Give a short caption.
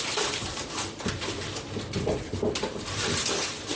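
Rummaging in a kitchen: irregular rustling with short knocks and clatters.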